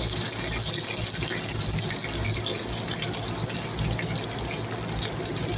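Bacon sizzling faintly in an electric skillet: a steady, high, crackly hiss that slowly fades.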